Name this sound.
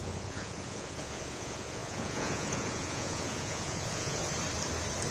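floodwater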